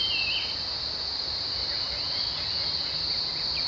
Zhonggua Rd., 桃米里, Puli Township, Taiwan - Cicada and Bird sounds
Cicada sounds, Bird calls, Frog chirping, Early morning
Zoom H2n MS+XY